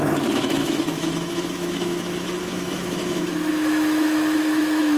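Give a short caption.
Commercial blender with a sound-enclosure cover starting up and running, blending ice with sugarcane juice into a smoothie.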